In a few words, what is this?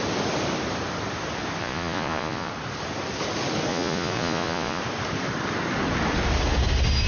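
ocean waves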